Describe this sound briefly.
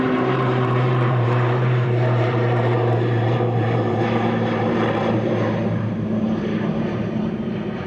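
ATR 72-600 turboprop climbing out overhead: the steady humming drone of its two Pratt & Whitney PW127 engines and six-bladed propellers.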